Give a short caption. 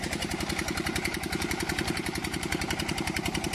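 Fiat 480 tractor's diesel engine running under load as it pulls a cultivator, with a steady low beat.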